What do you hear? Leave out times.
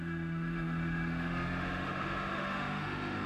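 KTM 1190 Adventure S's V-twin engine heard from on board while riding, its pitch rising and falling with the throttle and gear changes.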